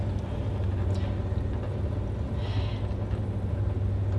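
Peanut oil poured from a plastic bottle into a cast iron skillet: a faint trickle, with one brief louder moment a little under three seconds in. A steady low hum runs underneath.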